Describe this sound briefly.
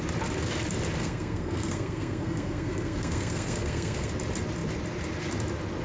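Bus cabin: a steady low hum from the bus while it stands.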